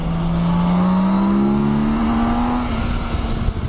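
BMW K1600B's inline-six engine pulling under acceleration, its pitch rising steadily for about three seconds and then levelling off, with wind noise underneath.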